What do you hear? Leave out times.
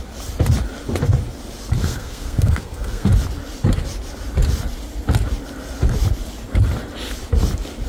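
Footsteps on a wooden plank boardwalk.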